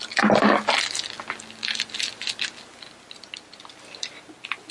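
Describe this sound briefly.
Packaging being removed from a cat toy by hand: scattered light clicks and rustles.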